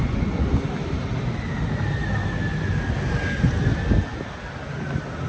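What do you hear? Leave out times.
City street traffic: a steady low rumble of passing vehicles.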